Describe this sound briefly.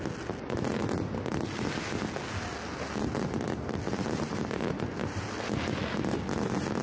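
Fireworks going off: a dense, unbroken run of bangs and crackles.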